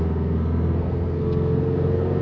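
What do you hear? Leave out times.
Turbocharged Scion FR-S's flat-four engine and road noise heard from inside the car while driving.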